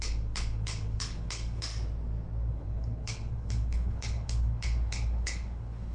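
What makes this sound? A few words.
clicks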